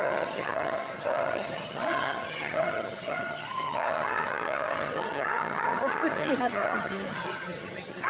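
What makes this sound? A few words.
dog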